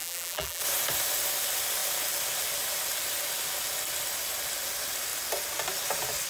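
Beef roast sizzling in an electric countertop skillet that has been switched off and is cooling, the sizzle slowly fading and then dropping away near the end. Two sharp clicks about half a second in.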